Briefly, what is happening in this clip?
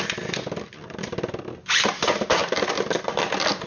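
Beyblade Burst spinning tops rattling and clacking against each other and the plastic walls of a B-09 stadium.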